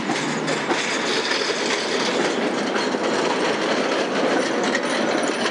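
Coupled Gothenburg tram cars rolling past at low speed on curved street track. The steel wheels run with a steady rumble and clatter over the rail joints and points in many small clicks. The sound fades up just as it begins.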